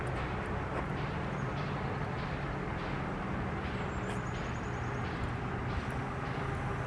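Steady outdoor background: a low, even rumble, with a few faint high chirps, one of them a short falling trill about halfway through.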